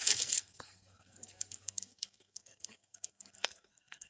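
Wood fire crackling, with sharp irregular pops and snaps. A short, loud rustle comes about a quarter of a second in.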